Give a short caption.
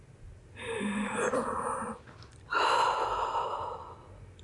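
A woman breathing audibly through a Pilates rolling exercise: a run of long, rushing in- and out-breaths with short pauses between them, paced with each roll.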